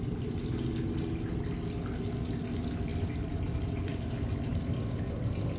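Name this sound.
bathtub tap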